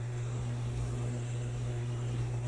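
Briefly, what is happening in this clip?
Mr. Heater Big Maxx MHU50 gas unit heater: its combustion air blower hums steadily.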